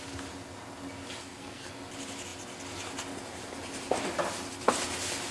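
Pen scratching on paper, writing in a notebook, faint and scratchy, with a few light knocks in the second half.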